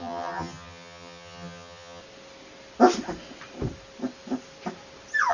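Young Kuvasz puppies, about 18 days old, whimpering and squeaking: a loud sharp cry about three seconds in, a few short squeaks after it, and a falling whine near the end.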